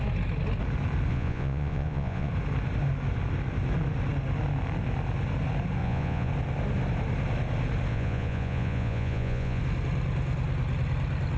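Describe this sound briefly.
Piston engines and propellers of vintage high-wing light aircraft running steadily at taxi power as the planes roll past one after another.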